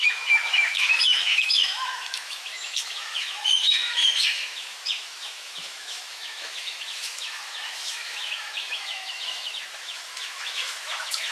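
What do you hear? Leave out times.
Songbirds chirping and calling, with rapid, high trills repeating over and over and several calls overlapping.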